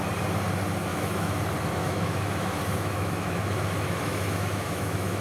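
Two rice combine harvesters, a DC60 following a DC1115, running while cutting and threshing rice: a steady engine drone under a broad, even hiss of the cutting and threshing machinery.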